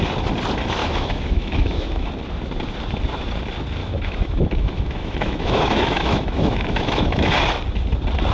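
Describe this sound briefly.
Wind rushing over the camera microphone of a skier descending at about 50 km/h, with skis hissing and scraping on hard-packed snow through the turns.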